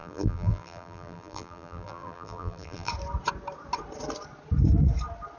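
Soil in a potted jade plant being scratched loose by hand and a small tool: light scraping with scattered small clicks and ticks. A dull low thump about five seconds in is the loudest sound.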